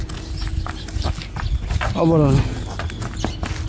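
Hooves of a Simmental cow knocking on asphalt as it is led on a halter, a scattering of separate knocks. A short falling call, voice-like, about two seconds in.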